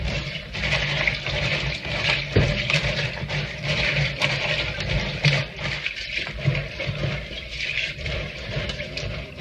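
Hands scrubbing pinto beans in a plastic tub of rinse water: a steady, busy wet rattling and swishing as the beans rub against each other and the container.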